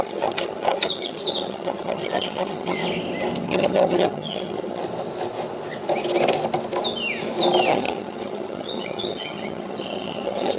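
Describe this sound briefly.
Pencil scratching across plywood in short, quick strokes while tracing an outline, with birds chirping throughout.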